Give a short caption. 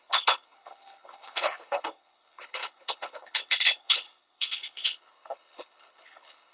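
Ceiling construction work: a run of sharp clicks and knocks from metal ceiling channels being handled and fixed. Later there are two short, loud bursts of rasping noise from tool work.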